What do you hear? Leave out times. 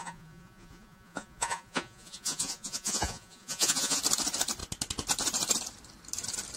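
Stainless steel squeeze-handle flour sifter clicking rapidly as it is worked over the bowl, after a few scattered clicks and taps.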